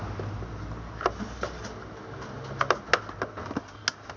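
Sharp clicks and taps of a metal screwdriver working against the plastic base housing of an air fryer being disassembled. A few clicks come about a second in, then a quicker cluster in the second half, over a low steady hum.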